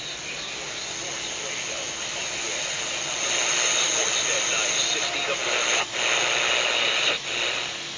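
Static hiss from a Grundig AM/FM/shortwave radio tuned to an empty station. It swells about two and a half seconds in as the radio picks up interference from the Tesla coil system that has just been switched on, and cuts out briefly twice near the end.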